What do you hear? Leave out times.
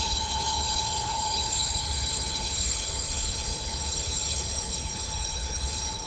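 Diesel freight locomotives passing with a deep, steady engine drone.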